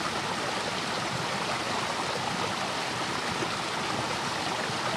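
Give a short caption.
Waterfall in flood: a steady, even rush of churning white water.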